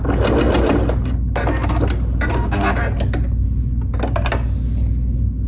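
Electric domestic sewing machine stitching in a few short bursts as the seam end is backstitched, with plush blanket fabric rustling as it is handled between the bursts.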